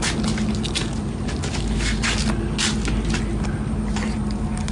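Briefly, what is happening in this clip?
A cat chewing chicken on the bone.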